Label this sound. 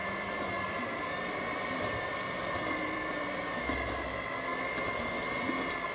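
hand mixer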